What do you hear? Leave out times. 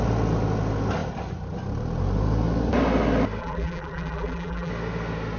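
JCB backhoe loader's diesel engine running steadily as the machine works.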